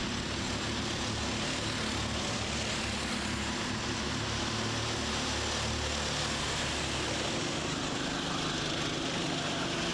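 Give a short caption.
Engines of a pack of Sodi rental karts racing past, a steady blend of several engine notes rising and falling with the throttle.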